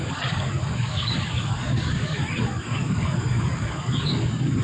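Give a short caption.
Outdoor riverside ambience: a steady background hiss and low rumble.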